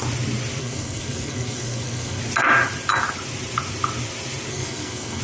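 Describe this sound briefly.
A utensil clinking against a ceramic bowl as ice cream is scooped into it.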